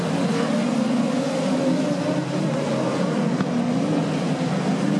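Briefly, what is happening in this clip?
Engines of a pack of dirt-track midget race cars running together as the field circles the track: a loud, steady, continuous engine sound with no sudden breaks.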